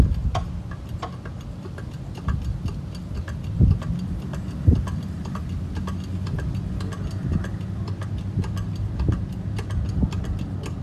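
Single-cylinder diesel engine of a two-wheel tractor idling steadily, with fast light ticking over the hum and a few dull knocks in the first half.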